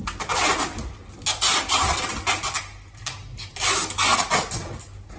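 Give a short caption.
Irregular bursts of rustling and scraping as goods and packaging are handled, over a low steady hum.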